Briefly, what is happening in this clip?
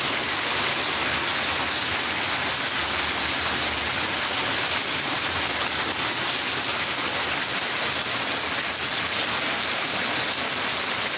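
Heavy rain pouring down steadily and loudly, with runoff water rushing along the flooded street.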